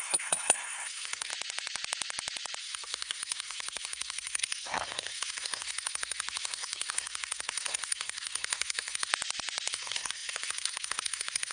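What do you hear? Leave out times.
Hand hammer striking red-hot rebar on a steel-block anvil, forging it flat.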